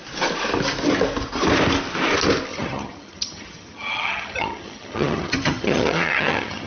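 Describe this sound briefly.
Irregular knocks, scrapes and rustling from a cardboard box and the doors of a kitchen cupboard being handled as the box is pushed inside.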